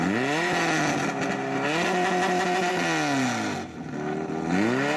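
Portable fire pump's engine revved up from idle and held at high revs with a brief dip, dropping back about three and a half seconds in, then revved up sharply again near the end.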